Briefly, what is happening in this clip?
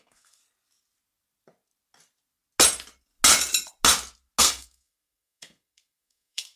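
Ceramic dinner plates cracking and shattering under the stomp of a platform high heel.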